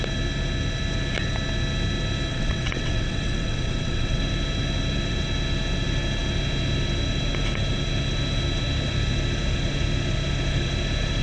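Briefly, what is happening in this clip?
Helicopter in flight, heard from inside the cabin: a steady drone with steady high-pitched whining tones above it. A few sharp clicks are scattered through.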